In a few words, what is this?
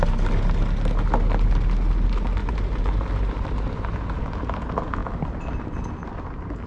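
car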